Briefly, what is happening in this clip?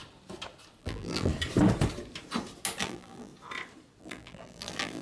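Handling noises from a desktop PC's sheet-metal case and cables being worked on by gloved hands: irregular clicks, knocks and rustles.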